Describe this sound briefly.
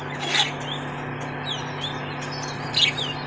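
Birds chirping and tweeting in quick, irregular calls, over a steady low hum.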